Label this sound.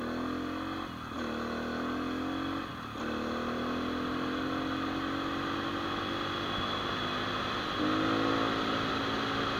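dirt bike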